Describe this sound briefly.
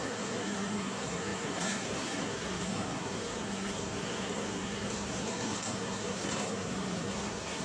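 Steady mechanical hum, like a ventilation fan running.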